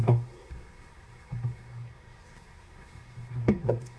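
A few faint clicks and knocks from a computer mouse and desk being handled, over a low hum.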